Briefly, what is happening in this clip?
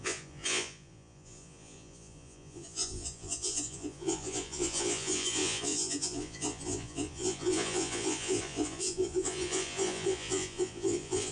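Wire whisk beating pancake batter in a glass mixing bowl, its wires clicking rapidly against the glass.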